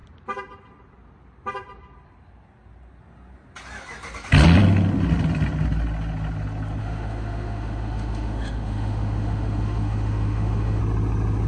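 Two short car-horn chirps from the Dodge Charger R/T as its key fob is pressed, then its 5.7-litre HEMI V8 starts with a loud burst about four seconds in and settles into a steady idle.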